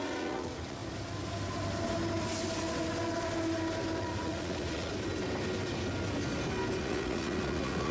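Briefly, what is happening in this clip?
Union Pacific GE C45ACCTE diesel locomotive approaching and blowing its horn.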